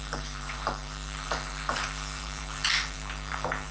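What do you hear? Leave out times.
Stylus pen tapping and sliding on the glass of an interactive touchscreen board as letters are written.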